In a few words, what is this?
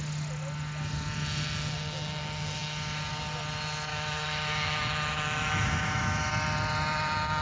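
model helicopter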